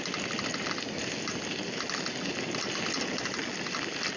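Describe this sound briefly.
Bicycle tyres rolling over a gravel path: a steady crunching with many small clicks of stones under the wheels.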